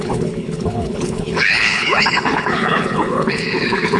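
Macaque giving a run of high-pitched, wavering calls, starting about one and a half seconds in and going on in several bursts over a steady low background.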